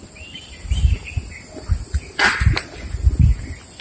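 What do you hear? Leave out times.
A monkey's alarm call against a tiger or leopard.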